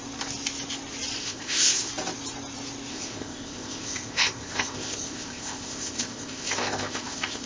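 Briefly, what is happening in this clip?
Studio room tone: a steady low electrical hum under scattered paper rustling and small clicks.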